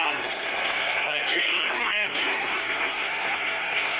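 NFL television broadcast audio: a play-by-play announcer talking over a steady roar of stadium crowd noise.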